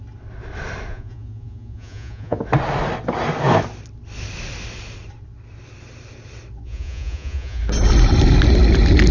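A woman's heavy breathing, a breath every second or so, with a louder gasping burst about three seconds in. About eight seconds in, a loud low rumble cuts in and holds.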